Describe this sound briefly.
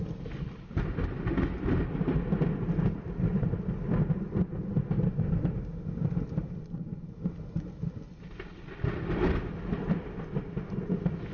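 Thunder rumbling almost without pause over falling rain, swelling and easing several times.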